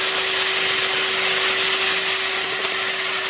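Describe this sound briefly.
Electric drill running at a steady speed, spinning a paint-mixer paddle in a bucket of deck stain to stir it, with a steady motor whine.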